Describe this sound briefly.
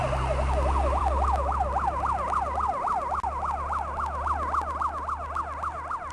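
Fire engine siren finishing a long wail that falls in pitch.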